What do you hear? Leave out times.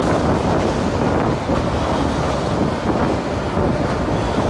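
Double-stack intermodal freight train rolling past below, with a steady loud rumble of its steel wheels on the rails.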